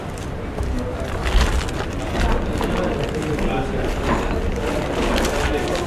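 Indistinct voices murmuring in the background, too low to make out words, with a few faint clicks.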